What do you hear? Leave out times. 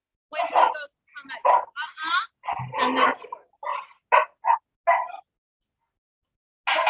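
A shelter dog barking in a quick, excited string of barks.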